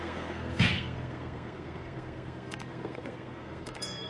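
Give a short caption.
Idling diesel engine with a steady hum.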